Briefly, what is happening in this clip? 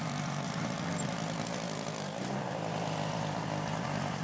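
Small gasoline engine of a rear-tine garden tiller running steadily.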